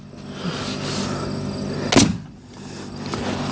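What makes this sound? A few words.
nail gun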